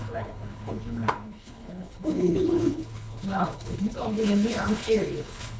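Indistinct voices talking over a steady low hum, with one sharp click about a second in.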